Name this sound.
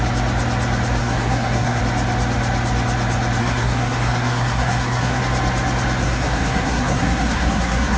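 helicopter engine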